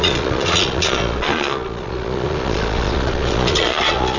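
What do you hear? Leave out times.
Komatsu HB215LC hybrid excavator running with a steady low engine note and a whining tone that shifts in pitch as the boom and grapple move, broken by frequent sharp knocks and scrapes of steel grapple against rock.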